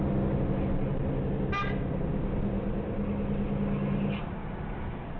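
Loud, steady motor-vehicle engine running, with one short horn toot about one and a half seconds in.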